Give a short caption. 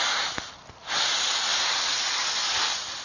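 Dry leaves rustling and crunching as a dog bounds through a leaf pile, in three bursts.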